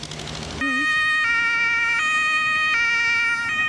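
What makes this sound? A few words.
siren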